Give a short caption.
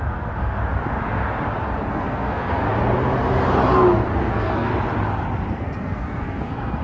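Street traffic rumbling steadily, with one vehicle driving past.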